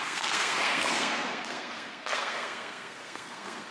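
Ice-skate blades scraping across the ice, with a low knock about a second in. A little after two seconds comes one sharp crack of a hockey stick hitting a puck, echoing through the arena.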